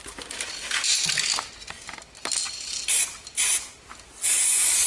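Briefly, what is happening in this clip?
Aerosol spray-paint can spraying onto the concrete wall of a drainage pipe: a few short spurts.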